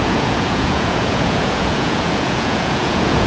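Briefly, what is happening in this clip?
Pacific Ocean surf breaking and washing up a wide sand beach.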